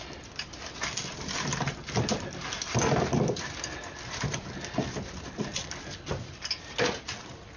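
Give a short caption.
Channel-lock pliers gripping, twisting and pulling copper winding out of an electric motor's steel stator core, with irregular metallic clinks, scraping and rattling and a few sharper knocks.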